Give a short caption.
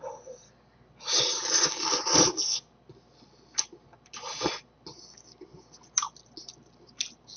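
A person slurping and chewing hot instant ramen noodles: a run of short, noisy slurps.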